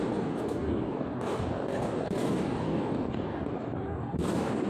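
New Year fireworks going off: sharp bangs of aerial shells every second or two, the loudest near the end, over a continuous crackle and rumble of many fireworks and firecrackers exploding at once.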